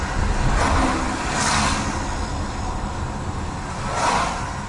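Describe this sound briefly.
A car driving through town, heard from inside the cabin: steady engine and tyre noise.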